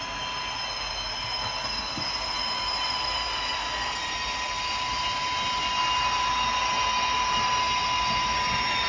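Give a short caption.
H0-scale model train running, with a steady high whine that grows gradually louder as the train comes closer.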